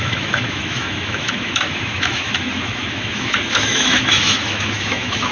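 Light clicks and taps of the plastic dome-light housing being handled, over a steady low drone.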